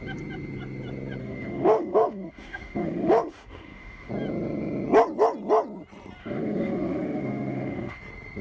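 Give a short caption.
Golden retriever growling in long, low stretches broken by sharp barks.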